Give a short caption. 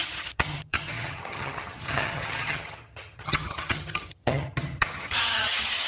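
Loose rifle cartridges and steel ammunition belt links clattering and clinking together in dense rapid rattles, with several abrupt breaks.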